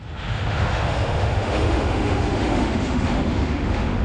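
Steady aircraft engine noise, fading in over the first half second and then holding level.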